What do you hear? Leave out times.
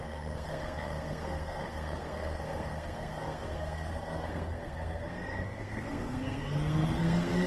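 A 450 quadcopter's four Multistar 2212 920kv brushless motors spinning 10x4.5 props, heard from the onboard camera.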